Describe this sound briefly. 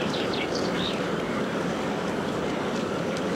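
Steady rushing noise of river water and the wash of a passing inland motor cargo ship.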